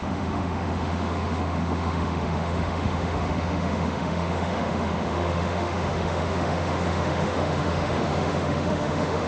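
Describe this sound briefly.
Shantui crawler bulldozer's diesel engine running under load.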